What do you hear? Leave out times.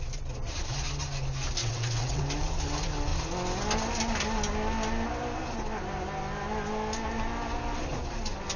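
Rally car engine heard from inside the cockpit at speed.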